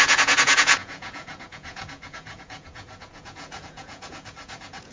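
Hand sanding a wooden chair rail with folded 120-grit sandpaper: quick, even back-and-forth rubbing strokes, loud for about the first second, then much fainter.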